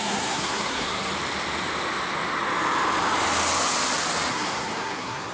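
A road vehicle driving past close by: a steady rushing noise that swells to a peak about two and a half to three and a half seconds in and then fades.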